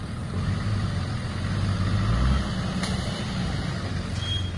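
Nissan Patrol four-wheel drive's 4.2-litre engine idling at low revs, a steady low hum that swells a little near the middle.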